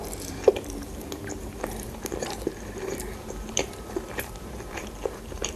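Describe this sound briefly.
A person chewing a large mouthful of sushi roll close to the microphone, with many small mouth and food clicks scattered throughout.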